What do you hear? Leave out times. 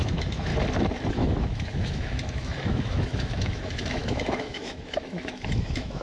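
Wind rumbling on the microphone of a hardtail mountain bike's rider-mounted camera as it rolls fast down a dirt singletrack, with tyre noise and the bike clattering over bumps. The rumble swells and fades.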